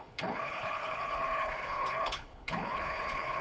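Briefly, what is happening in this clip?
Electric motor of a truck-mounted service crane whining in several runs as it hoists a heavy steel jobsite box. Each run starts with a click and a dip in pitch.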